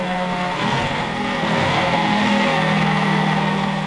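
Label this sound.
car engine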